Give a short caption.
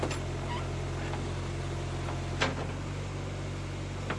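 John Deere 310A backhoe's engine running steadily as the backhoe digs at a stump, its hum changing in strength several times. Sharp clanks and knocks from the bucket and linkage come at irregular intervals over it.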